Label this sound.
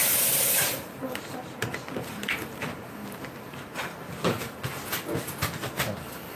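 hiss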